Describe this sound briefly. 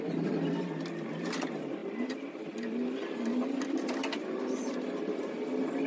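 A few faint clicks and taps of hands working on the speaker wiring inside a wooden loudspeaker cabinet, over faint distant voices.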